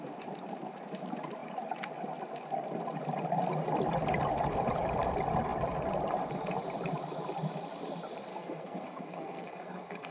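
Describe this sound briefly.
Underwater sound of a scuba diver's breathing through a regulator: a steady rushing of water.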